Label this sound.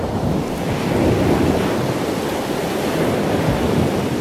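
ambient noise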